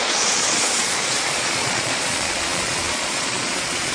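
Steady rush of water falling from a watermill's flume and splashing into the mill race.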